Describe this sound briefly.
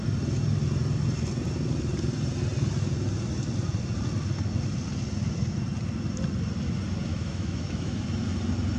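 Steady outdoor background noise.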